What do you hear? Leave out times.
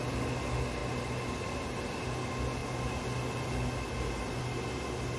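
SRT Red Line electric commuter train pulling into the platform.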